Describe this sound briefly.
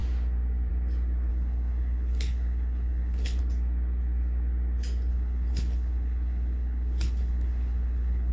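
Grooming scissors snipping through a dog's coat: about a dozen sharp single snips at irregular intervals, over a steady low hum.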